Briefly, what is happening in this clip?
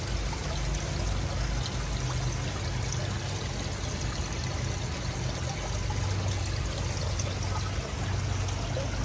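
Steady running water, pouring and trickling into a koi pond.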